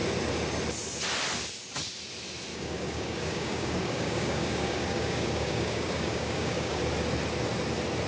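Diesel locomotive idling steadily at close range, with a brief hiss about one and a half seconds in.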